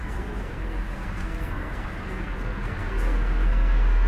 gospejna ulica, maribor - raindrops deep inside
Maribor, Slovenia, 20 August 2014